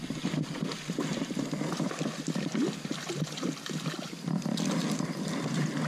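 Spinning reel being cranked to bring in a small hooked trout: a run of irregular clicks and knocks from the reel and rod handling, with a low rumble near the end.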